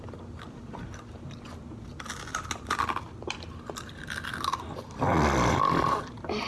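A child crunching a mouthful of Takis rolled tortilla chips, with short crisp crunches. About five seconds in comes a loud breathy burst, then near the end a drawn-out wavering vocal groan falling in pitch, a reaction to the chips' heat.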